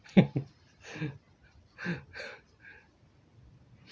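A man's breathy vocal sounds: a handful of short puffs and half-voiced, whispery bursts, with a last breath near the end.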